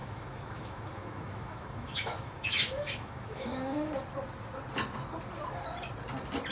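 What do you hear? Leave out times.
Birds in an aviary: wing flutters, several sharp taps and a few short calls over a low steady hum.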